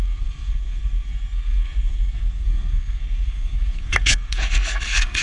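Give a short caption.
Steady low rumble of wind on the microphone while skiing downhill, with a faint hiss of skis gliding on snow.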